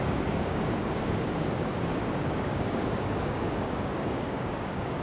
牡丹灣, Mudan Township - In the bay
In the bay, Sound of the waves
Zoom H2n MS+XY